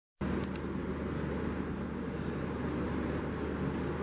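Steady low rumbling background noise with a low hum under it, broken by a brief dead-silent dropout just after the start.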